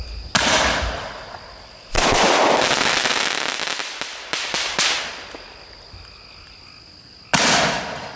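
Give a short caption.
Consumer double-break artillery mortar shells fired one after another.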